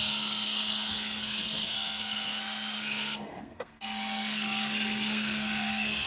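Greenworks Pro 3000 PSI electric pressure washer spraying soap through a foam cannon: a steady hiss of spray over the hum of the electric motor and pump. Both cut out for about half a second about three and a half seconds in, then start again.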